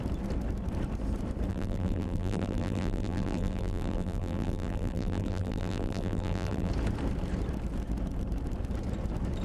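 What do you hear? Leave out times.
Cab noise of a two-wheel-drive Nissan Titan pickup with its 5.6-litre V8.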